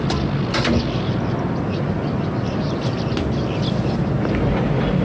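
Budgerigars in a wire cage chirping faintly and intermittently, with a couple of sharp clicks a little over half a second in.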